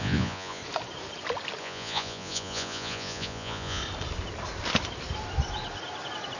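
A short water splash about a third of a second in as a hooked fish is pulled out of a pond on a long hand-held fishing pole. After it come scattered light clicks and knocks as the pole is swung up and the fish is landed on the bank.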